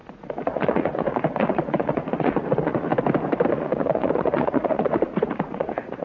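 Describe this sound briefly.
A horse galloping.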